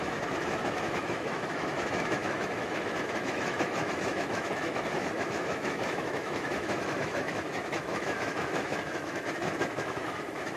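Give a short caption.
Recording of a steam train running at speed, a steady rumble with wheels clattering over rail joints.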